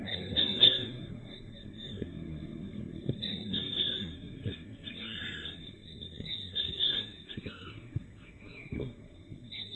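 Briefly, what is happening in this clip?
Birds calling over and over in short, arched chirps.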